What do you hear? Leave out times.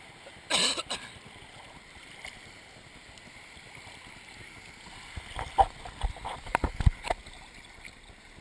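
Ocean surf sloshing and splashing around a camera held at the water's surface.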